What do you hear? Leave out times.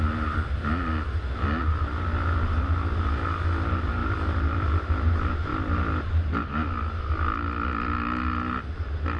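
Enduro motorcycle engine running under load as the bike is ridden over a rough dirt track.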